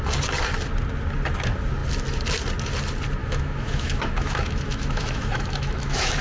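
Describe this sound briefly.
Plastic mailer bag crinkling and crackling as it is torn open by hand and slit with a utility knife, with irregular scrapes and rustles throughout. A steady low hum runs underneath.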